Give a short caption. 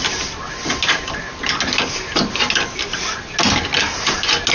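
Hand ratchet wrench clicking in short, irregular runs, with scattered metallic clinks, as it is worked on the bolts of a Datsun Roadster's front brake backing plate.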